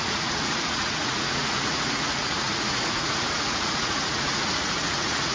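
Toyota JAT810 air-jet weaving loom running at speed: a loud, steady rush of air-jet noise with a fast, even clatter underneath.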